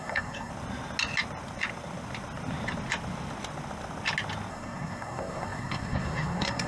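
Scattered sharp clicks and taps from the crankshaft oil seal plate of a VW Golf mk2 engine as it is worked by hand off its light locating pins.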